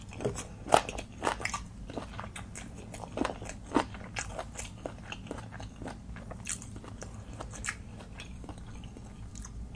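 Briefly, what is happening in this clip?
Close-miked eating sounds: a man chewing a mouthful of chicken curry and rice eaten by hand.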